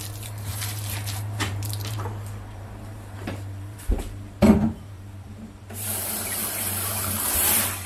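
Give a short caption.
Hands squeezing and kneading wet raw chicken mince with chopped vegetables in a glass bowl: repeated soft squelching and rustling.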